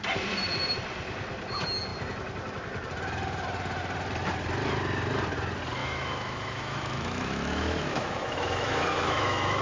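Motorcycle engine running as the bike pulls away, growing gradually louder toward the end, with street traffic around it.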